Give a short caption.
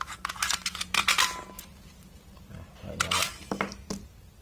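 Sharp plastic clicks and knocks as 18650 lithium-ion cells are pressed into and pulled out of the spring-loaded slot of a small plastic battery charger, several handling clicks spread unevenly. The cells are being swapped to test whether a dead cell will charge.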